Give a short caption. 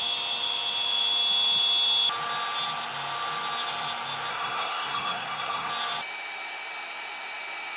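CNC router spindle running at high speed as a small cutter mills a wooden handle blank: a steady high whine with several fixed tones.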